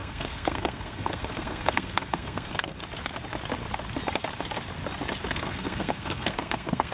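Rain falling on leaves and grass, a steady hiss with many irregular sharp drop hits close by.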